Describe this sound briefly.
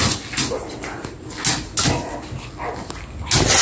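A dog and a cat play-fighting on a tiled floor.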